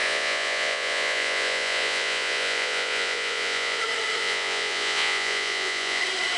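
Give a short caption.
Kaohsiung MRT train running on elevated track, heard inside the car: a steady rumble and hiss with a motor whine whose pitch falls slowly as the train slows toward the next station.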